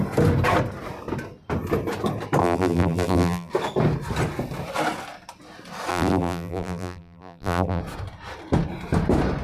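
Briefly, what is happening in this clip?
Wooden ceiling hatch being pushed and worked open by hand: repeated knocks, thunks and scraping of loose boards in a cramped room.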